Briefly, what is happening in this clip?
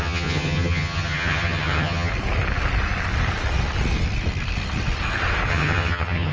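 Wind rushing over the microphone of a camera on a mountain bike riding fast down a loose gravel trail, with the tyres crunching over the stones and the bike rattling. A steady, heavy rumble with a noisy hiss over it.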